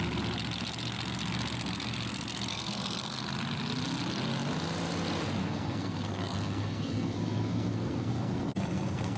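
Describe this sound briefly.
Loud V8 muscle car engines running and revving as cars pull away.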